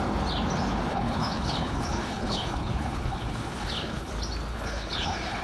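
A small bird calling over and over outdoors: short, high chirps that each drop in pitch, repeated every half second to a second.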